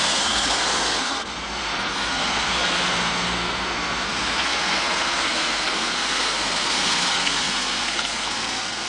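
Mercedes saloon's engine running as the car drives into a garage, with a steady even rush of engine and tyre noise that dips briefly about one and a half seconds in.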